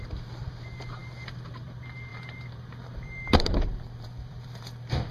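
Vehicle engine idling steadily while a dashboard warning chime beeps about once a second, four times. The chime stops at a loud thump about 3.4 s in, and a smaller thump follows near the end.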